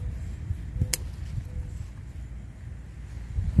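A single sharp snip of hand-held garden scissors cutting through a pepper stem about a second in. Under it runs a low rumble of phone-handling noise, with a louder handling bump near the end.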